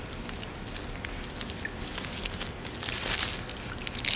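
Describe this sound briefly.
Foil and paper wrapper of a chocolate bar being peeled open by hand, crinkling.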